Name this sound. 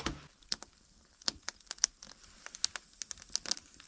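handling noise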